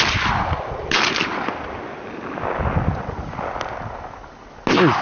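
Shotgun shots at a duck hunt: two shots about a second apart, each trailing a long rolling echo, then a third shot near the end.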